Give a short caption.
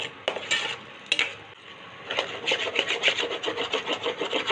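Eggs sizzling in a hot pan while a spatula stirs and breaks them up, with repeated scrapes and knocks against the pan.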